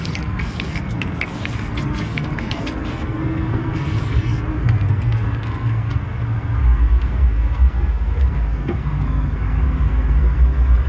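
Aerosol spray-paint can hissing in short bursts against a car's door panel. About halfway through, a low rumble sets in and continues.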